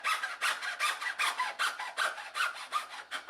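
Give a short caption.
Hacksaw cutting through a plastic cable-routing tube.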